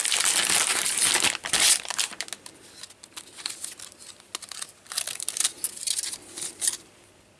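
Plastic packaging bag crinkling as a reel of LED strip is unwrapped: dense crinkling for about two seconds, then short scattered crinkles that stop about a second before the end.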